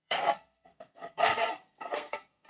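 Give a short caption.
Metal parts and hand tools clattering and clinking while an old tube TV is stripped for scrap.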